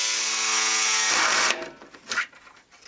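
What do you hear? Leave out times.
Ryobi cordless drill briefly driving a hinge screw.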